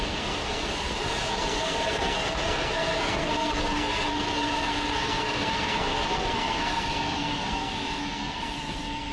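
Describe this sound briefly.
CSR electric multiple unit pulling out of the station, its electric drive humming in several steady tones over a rumble of wheels on rails.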